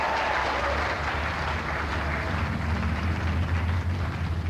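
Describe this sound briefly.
Audience applause, thinning out gradually, over a steady low rumble.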